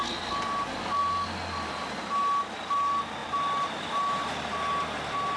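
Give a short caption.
Tri-axle dump truck reversing through mud: its backup alarm beeps steadily over the running diesel engine.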